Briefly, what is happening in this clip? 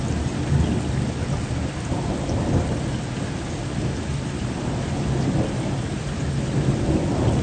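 Heavy rain falling steadily under continuous low, rolling thunder from a severe thunderstorm, swelling and easing without any sharp crack.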